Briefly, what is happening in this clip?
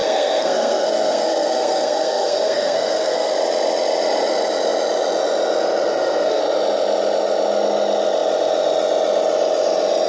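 Radio-controlled model Raupenschlepper Ost tracked truck driving.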